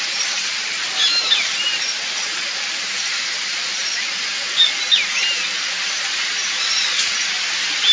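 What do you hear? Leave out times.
Steady rain hiss with birds calling over it.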